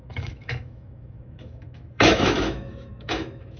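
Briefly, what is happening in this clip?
Light clicks and clatters of a utensil against a toaster oven's wire rack and a plate as toasted English muffin halves are lifted out.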